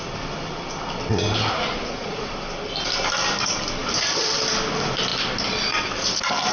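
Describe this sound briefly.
Besan-battered chops deep-frying in oil in a steel kadai, a steady sizzle, with a perforated steel spoon scraping and clinking against the pan several times as the chops are turned and lifted out.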